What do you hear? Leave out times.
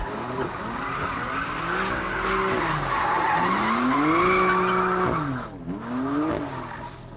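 Sports car spinning donuts: tyres screeching and skidding while the engine revs rise and fall in short blips.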